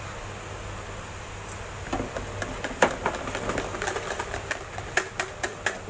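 Wire whisk beating pancake batter in a plastic tub, its wires clicking against the sides in quick strokes that start about one and a half seconds in and grow faster.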